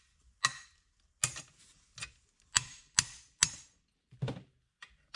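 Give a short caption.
Hammer taps on a Yamaha YZ250F's aluminium engine case while the case halves are being split.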